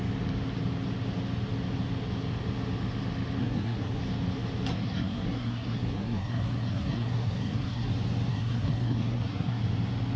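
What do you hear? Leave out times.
Heavy excavator diesel engines running steadily at a working idle.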